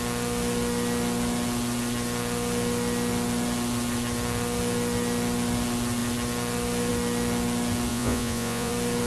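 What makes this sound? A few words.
electrical hum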